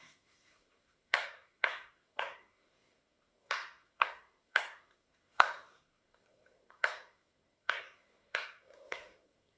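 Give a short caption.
Silicone pop-it fidget toy's bubbles pressed one at a time by a finger, each giving a sharp little pop.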